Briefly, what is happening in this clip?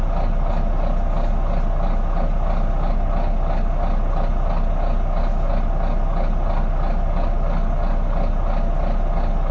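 Volvo B9TL double-decker bus's six-cylinder diesel engine idling steadily, heard from the upper deck.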